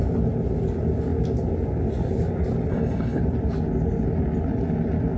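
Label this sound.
furnace burner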